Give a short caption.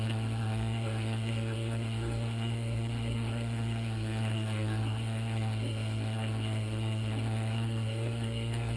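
Engine running steadily, its pitch drifting gently up and down with throttle.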